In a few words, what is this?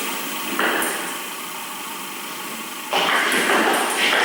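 table tennis ball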